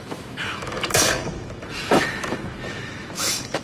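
A few sharp thuds of punches landing on a man tied to a chair, the loudest about a second in, with short breaths and grunts between them.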